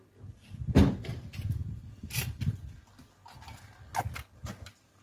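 Irregular knocks and clicks with a low rumble, the loudest knock about half a second in and a few sharp clicks later on.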